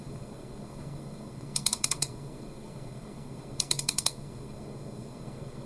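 Computer mouse clicking faintly: two quick runs of about five sharp clicks each, about two seconds apart.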